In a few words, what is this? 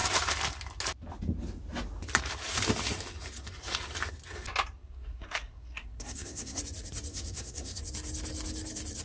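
newspaper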